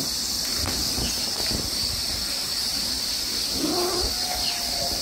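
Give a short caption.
Cats yowling and growling.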